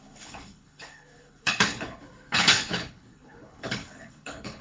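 A ceramic plate and a frying pan clattering together on a gas stove as an omelette is turned out onto the plate: a handful of sharp knocks and scrapes, the loudest about two and a half seconds in.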